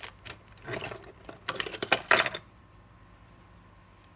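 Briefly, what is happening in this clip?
Irregular clattering and crinkling of small objects being handled on a watchmaker's bench.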